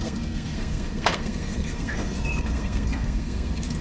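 Film soundtrack ambience of a submarine interior: a low steady rumble with a few faint knocks and one brief high tone about two and a half seconds in.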